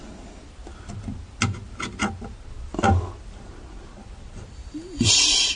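Light knocks of a wooden ceiling hatch panel being pushed into place from below, the loudest about three seconds in, followed near the end by a short scrape of the board sliding.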